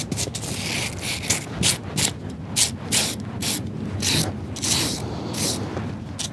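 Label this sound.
brush on bark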